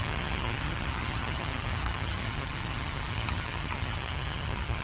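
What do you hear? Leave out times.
City road traffic.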